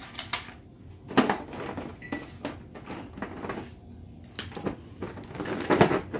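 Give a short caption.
Kitchen shears snipping and cracking through cooked crab shell: an irregular run of sharp clicks and crunches.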